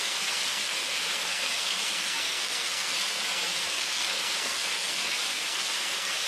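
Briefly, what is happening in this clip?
Waterfall running, a steady, unbroken rush of falling water.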